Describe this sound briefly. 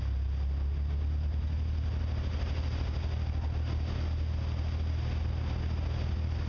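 Boat engine running with a low, steady note under wind on the microphone and water rushing past the hull.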